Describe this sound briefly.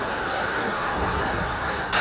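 Ice hockey play in a rink: sharp clacks of sticks on the puck and boards scattered throughout.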